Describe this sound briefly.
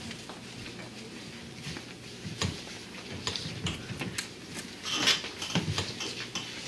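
Scattered, irregular light taps and clicks over a faint low murmur in a small room: footsteps and shuffling of people moving about a classroom.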